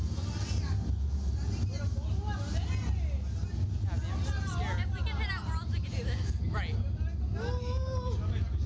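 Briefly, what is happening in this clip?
Steady low mechanical rumble from a slingshot thrill ride's machinery, with faint voices talking over it.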